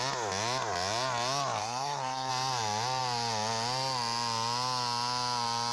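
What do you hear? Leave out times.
Two-stroke Falcon chainsaw cutting into a teak trunk, its engine pitch rising and falling as it bogs under load in the cut.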